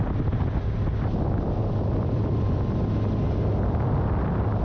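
Boat underway: steady wind rushing over the microphone, over a low drone from the boat's running engine and hull.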